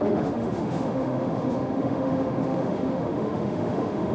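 Steady, distant rumble of rail and city traffic heard from high above, with one short knock about a quarter second in.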